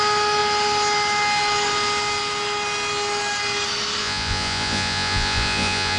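Wood router with a round-over bit running at full speed, a steady high whine. About halfway through, a low rumble and irregular knocks come in as the bit starts cutting along the edge of a wooden board.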